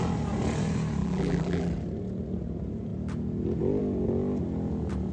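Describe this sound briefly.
Can-Am ATV engine revving hard while the quad spins through shallow muddy water.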